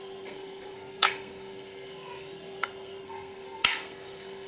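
A knife scoring raw chicken leg quarters, its blade knocking sharply against the plate about a second in and again about three and a half seconds in, with a fainter tap between. A steady hum runs underneath.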